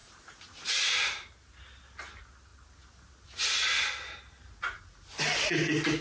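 A man breathing hard from exertion during dumbbell reps: two forceful exhales about three seconds apart. Near the end comes a louder, strained vocal noise with a rapid pulse.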